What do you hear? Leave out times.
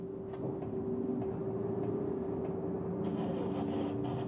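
Kintetsu route bus running through city streets, heard from inside the cabin at the front: engine and road noise with a steady whine throughout.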